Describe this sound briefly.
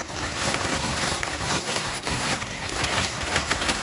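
Crushed Oreo cookie crumbs being poured and shaken out of clear plastic into a glass bowl, with the plastic crinkling and the crumbs crackling.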